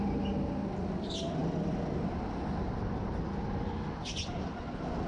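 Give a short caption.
Go-kart engines running hard on a lap, the pitch rising and falling repeatedly as the kart speeds up and slows for corners.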